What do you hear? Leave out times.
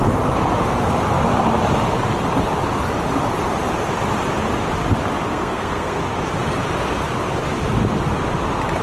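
Steady rush of ocean surf breaking on the beach, with a few faint, short low calls from elephant seals in the colony scattered through it.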